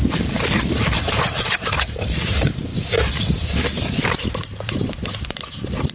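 Freshly harvested, unhusked rice being dry-toasted in an aluminium pot and stirred by hand and with a stick: a dry scraping rustle of grains against the metal, with many scattered sharp clicks.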